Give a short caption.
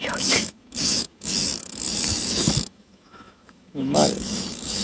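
Spinning fishing reel buzzing in five short bursts.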